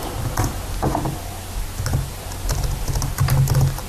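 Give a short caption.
Typing on a computer keyboard: faint, irregular keystroke clicks with dull low thumps under them.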